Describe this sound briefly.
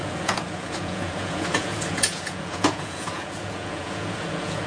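A BRS-3000T titanium canister stove burning with a steady rush of gas.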